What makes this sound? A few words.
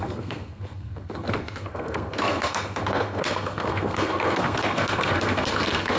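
plastic bag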